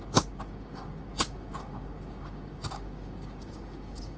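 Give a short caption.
Plastic keycaps of a mechanical keyboard being pulled off, handled and set down on a desk.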